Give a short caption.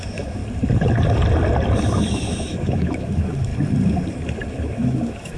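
Underwater sound of a scuba diver breathing through a regulator.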